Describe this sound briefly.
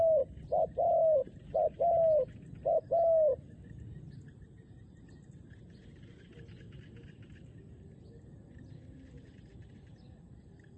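Spotted dove cooing.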